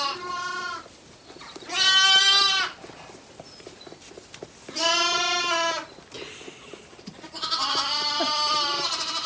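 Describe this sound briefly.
Zwartbles lambs bleating.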